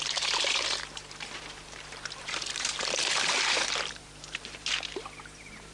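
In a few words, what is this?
pouring water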